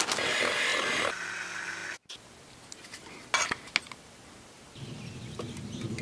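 Investment plaster powder poured from a plastic bag into a stainless steel mixing bowl, a rustling hiss lasting about a second. A few light clicks and knocks follow a couple of seconds later.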